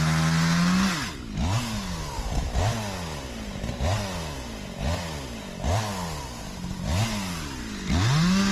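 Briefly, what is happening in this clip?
Two-stroke chainsaw cutting at the base of a tree trunk.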